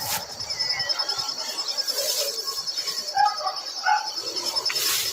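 Rural outdoor ambience: a steady, high-pitched pulsing insect trill with scattered bird chirps, and two short louder sounds about three and three and a half seconds in.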